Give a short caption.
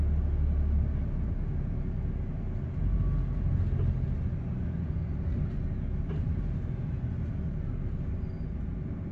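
Daimler-engined Wright StreetDeck double-decker bus under way, heard from the upper deck.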